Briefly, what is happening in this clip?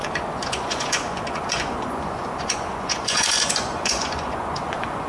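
Irregular metallic clicks and clinks of a wrench and bolts against a strut-tower bar bracket as it is bolted down.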